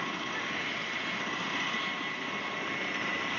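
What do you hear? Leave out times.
V-22 Osprey's turboshaft engines running steadily close by: a continuous rushing noise with a steady high whine on top, at an even level throughout.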